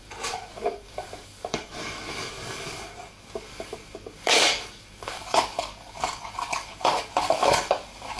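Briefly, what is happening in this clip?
Cardboard ice cream cup being crushed and crumpled under a steel-tipped stiletto heel on a tiled floor, in several irregular bouts of crackling and creasing with sharp knocks from the heel.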